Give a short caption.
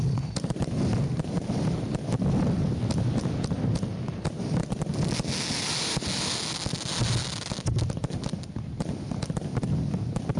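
The Pusher, a multi-shot firework battery, firing a rapid, continuous string of launches and bangs.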